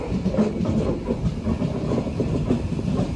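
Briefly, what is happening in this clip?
Nightjet sleeper train rolling slowly into a terminus station, with a steady rumble of wheels on the rails and quick clattering clicks over the points in the first part.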